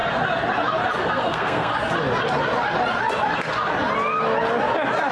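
Comedy club audience laughing: a steady, sustained wash of many people laughing and chattering at once.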